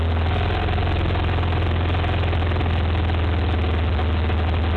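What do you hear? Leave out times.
Single-cylinder ATV engine idling steadily, close to the microphone.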